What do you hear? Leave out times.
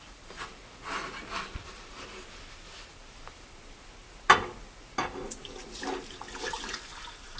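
Cooking liquid poured from a ceramic baking dish into a stainless steel saucepan, with knocks of cookware set down on the stove's cast-iron grates.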